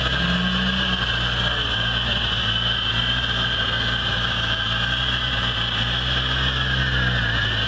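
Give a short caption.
Suzuki Samurai 4x4's engine running steadily at low revs as it crawls down a steep dirt bank, with a steady high whine above the engine note.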